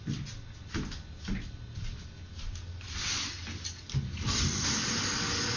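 A few light knocks and clicks, then a shower is turned on: from about four and a half seconds in, water sprays with a steady hiss.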